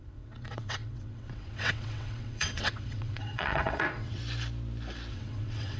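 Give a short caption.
Clinks and knocks of a knife and small metal oil bottles being handled and set down on a tabletop.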